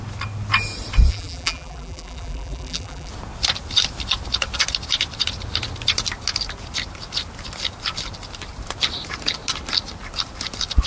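Light, irregular metallic clicks and scrapes of a propeller nut being turned finger-tight onto an outboard's propeller shaft by a gloved hand, with a brief rustle about a second in.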